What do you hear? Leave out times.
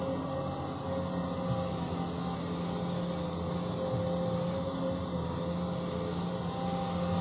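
Caterpillar hydraulic excavator's diesel engine running steadily.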